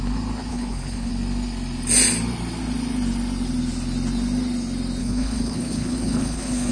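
Off-road jeep's engine running steadily at low revs as it crawls along a muddy track. A short noise burst about two seconds in.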